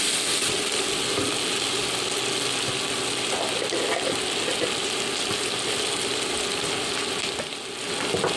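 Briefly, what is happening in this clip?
Chopped onion, sweet potato and mushrooms sizzling in olive oil in a pot while being stirred with a wooden spoon.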